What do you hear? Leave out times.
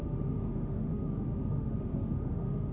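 Steady cabin noise inside an airliner in flight: an even, deep rumble of engines and rushing air, with a thin steady whine above it.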